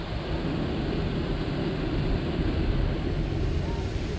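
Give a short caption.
Wind buffeting the camera microphone.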